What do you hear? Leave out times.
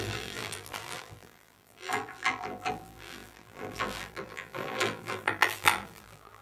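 Abrasive paper sanding a brass band in two short spells of hiss.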